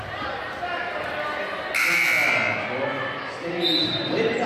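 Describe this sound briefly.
Basketball bouncing on a gym's hardwood floor under constant crowd chatter and shouting, echoing in a large gym.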